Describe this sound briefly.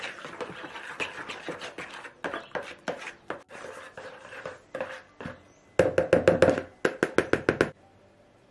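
A bare hand mixing a thick, wet marinade of mayonnaise and sauces in a plastic bowl.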